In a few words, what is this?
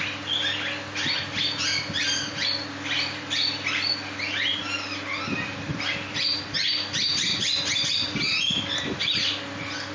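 parakeet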